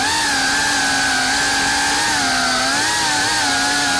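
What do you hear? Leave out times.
FPV racing quadcopter's brushless motors and propellers whining, recorded by its onboard camera, the pitch wavering up and down with the throttle.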